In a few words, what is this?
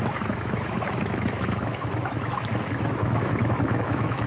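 motorboat engine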